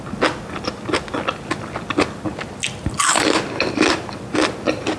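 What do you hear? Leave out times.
A person chewing and crunching food close to the microphone: a steady run of small, irregular crunches and mouth clicks.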